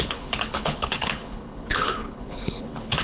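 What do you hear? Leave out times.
Slow typing on a computer keyboard: faint, irregular key clicks, one or a few at a time with short pauses between them.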